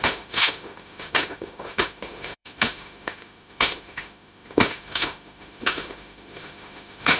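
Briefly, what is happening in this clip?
A blade cutting hands of bananas from a freshly cut banana bunch.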